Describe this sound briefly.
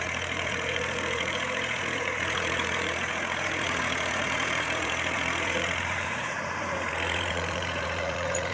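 Massey Ferguson 240 tractor's three-cylinder diesel engine running steadily as it hauls a trailer heaped with soil.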